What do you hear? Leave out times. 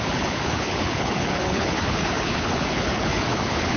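Victoria Falls pouring into its gorge: a steady rushing of water.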